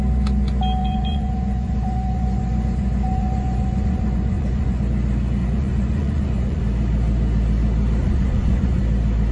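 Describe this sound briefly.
A 2019 Chevrolet Camaro ZL1's supercharged 6.2 L V8 has just fired up and runs at a high idle.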